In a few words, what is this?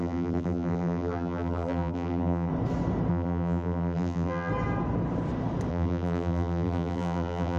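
traffic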